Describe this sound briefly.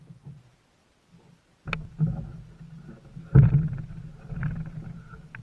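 Knocks and heavy thumps of a canoe and gear being handled and heaved up onto a person's shoulders, over a low rumbling handling noise close to the microphone.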